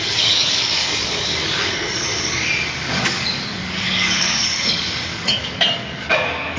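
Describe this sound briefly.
Steady mechanical noise from work on a bumper-car floor platform, opening with a quick run of clicks and ending in a scatter of knocks and taps.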